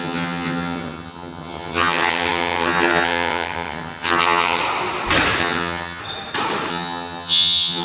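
A squash rally: the ball is struck by rackets and hits the court walls, giving about eight sharp, echoing hits spaced roughly half a second to a second apart, starting about two seconds in.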